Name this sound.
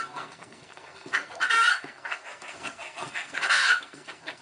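chicken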